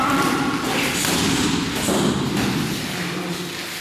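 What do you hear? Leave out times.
Kicks and punches landing on Muay Thai pads (pao): several sharp impacts at uneven intervals.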